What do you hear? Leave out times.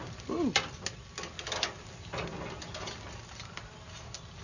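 Charcoal coals in an open Weber Smokey Mountain smoker sizzling and crackling under the meat.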